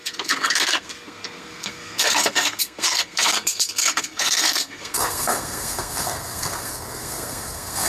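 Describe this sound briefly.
Pieces of scrap steel dropped one after another into a plastic tote.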